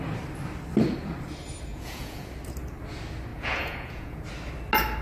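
Two sharp clinks about four seconds apart as glass perfume bottles are handled and set down; the second rings briefly. A soft rustle comes between them.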